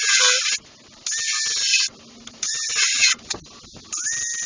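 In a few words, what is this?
cordless drill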